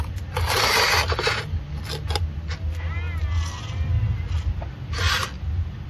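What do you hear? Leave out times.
A few short rasping scrapes.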